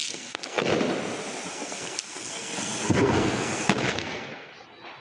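Ground firework fountain (anar) spraying sparks with a steady rushing hiss that surges louder twice, with a few sharp cracks, fading near the end.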